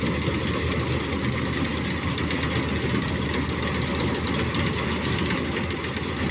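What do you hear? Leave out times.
Guru Nanak 985 combine harvester running steadily while cutting wheat, its engine and threshing machinery growing gradually louder as it comes close.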